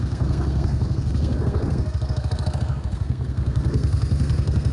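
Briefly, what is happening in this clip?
Motorcycle engine running with a fast, even pulse while the bike is ridden along.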